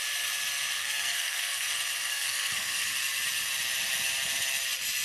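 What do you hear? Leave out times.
Angle grinder with a diamond blade starting up and cutting across a fiber-cement (HardiePlank) siding board, with a high whine and grinding.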